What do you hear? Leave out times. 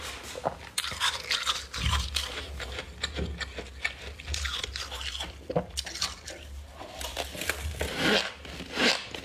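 Metal spoon scraping and scooping thick frost build-up from the walls of a freezer: repeated scrapes at an uneven pace, with a steady low hum underneath.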